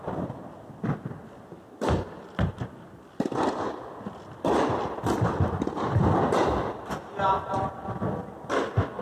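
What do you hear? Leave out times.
Tennis balls struck by rackets and bouncing on the court in a rally, a string of sharp pops with a ringing echo of a large hall.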